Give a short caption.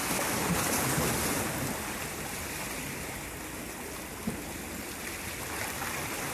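Small sea waves washing and splashing over shoreline rocks.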